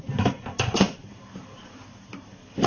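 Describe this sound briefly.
Lid of an electric pressure cooker being set on and closed.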